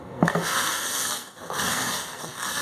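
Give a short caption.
Mini thermal fogging machine being hand-pumped on its water-cleaning setting, giving a hissing surge with each pump stroke, about four in all, as water is forced through the coil to flush it clean.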